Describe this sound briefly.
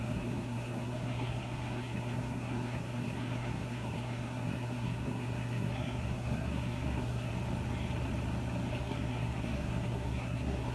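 Steady low hum of aquarium pumps running.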